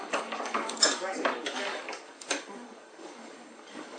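A utensil scraping and clinking against a stainless steel mixing bowl as thin chocolate cake batter is poured out of it into a baking pan. There are several sharp clinks in the first two and a half seconds, and the sound grows quieter toward the end.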